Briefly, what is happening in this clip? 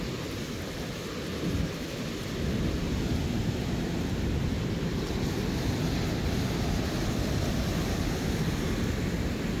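Heavy surf breaking and washing up the beach, mixed with wind rumbling on the microphone.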